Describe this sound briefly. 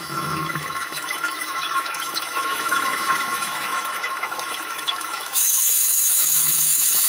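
Scuba diver breathing underwater through a regulator.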